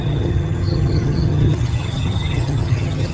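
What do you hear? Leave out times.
Outdoor rural ambience.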